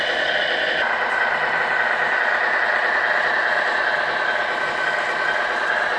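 1:14 scale RC concrete mixer truck running with a steady mechanical whine as its drum turns and discharges wet concrete down the chute. One layer of the sound cuts off about a second in.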